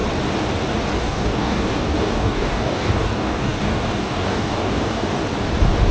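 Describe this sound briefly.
A RIB under way: a steady rush of engine, water along the hull and wind on the microphone.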